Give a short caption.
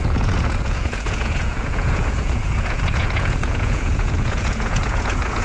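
Wind rushing over the microphone and mountain bike tyres rumbling over a dirt and gravel trail at riding speed, a steady loud rush with a few brief dips.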